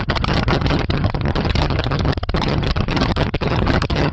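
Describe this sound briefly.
Motorcycle riding at speed: loud, steady, fluttering wind rush on the bike-mounted camera's microphone, with the engine running underneath and a faint steady whine.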